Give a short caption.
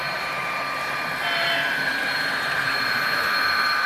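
Model freight train running past behind two Southern Pacific diesel locomotives.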